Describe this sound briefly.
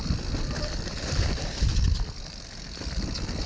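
Mountain bike riding over a rough trail: a continuous rumble with irregular knocks and rattles from the bike over uneven ground.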